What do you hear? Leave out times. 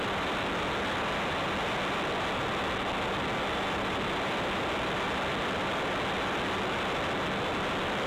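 Radio-controlled airplane's motor and propeller running at a steady throttle, heard loud from a camera on board with heavy wind rush over the microphone; the pitch holds constant with no climbs or dips in speed.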